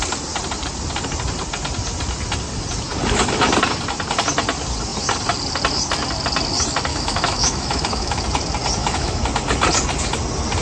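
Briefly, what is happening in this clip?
Outdoor ambience with birds calling over a steady, dense rattle of small clicks.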